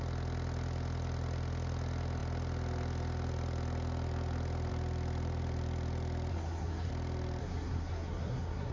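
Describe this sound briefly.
Diesel engine of a SealMaster SP 300 Dual sealcoating machine running steadily while the machine drives and turns.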